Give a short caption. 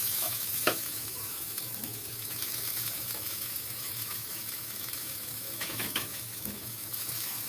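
Onion and spice masala sizzling steadily in hot oil in a non-stick wok as it is fried down before water is added, with a few short knocks of a wooden spatula against the pan.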